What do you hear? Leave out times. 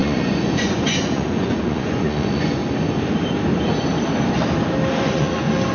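Diesel freight locomotives rumbling past, with thin high squeals from steel wheels on the rails. After a quieter stretch, a locomotive air horn sounds a chord of several notes: two long blasts.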